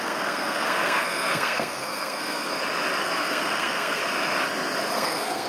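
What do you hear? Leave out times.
Handheld gas torch hissing steadily as its flame heats the hot cylinder of a small Stirling engine.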